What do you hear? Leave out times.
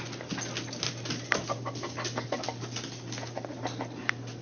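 Dogs play-wrestling: claws clicking and scrabbling on a hardwood floor.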